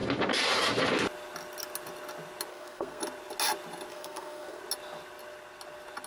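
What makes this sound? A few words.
knife handling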